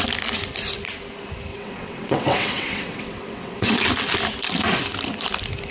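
Plastic packaging crinkling and rustling in bursts as bagged parts are lifted out of bubble wrap in a cardboard box. The loudest rustle comes about three and a half to four and a half seconds in.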